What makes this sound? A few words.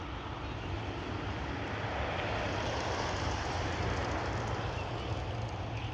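ambient noise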